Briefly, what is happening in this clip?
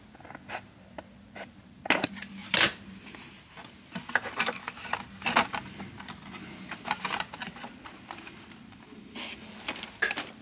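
Scissors cutting a thin plastic sheet.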